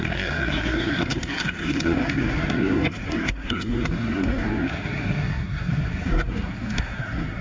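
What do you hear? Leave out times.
MX1-class motocross bike engine held revving at the starting gate.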